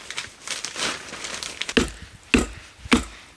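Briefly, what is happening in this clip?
Firewood being split by batoning.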